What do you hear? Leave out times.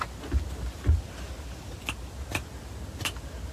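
A quick rattling run of about ten sharp clicks.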